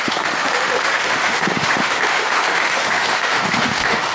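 Audience applauding: many hands clapping in a dense patter that starts abruptly and holds steady.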